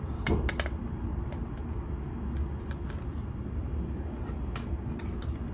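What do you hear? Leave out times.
Small scattered metal clicks and ticks of a screwdriver working the screws on a metal hard-disk caddy.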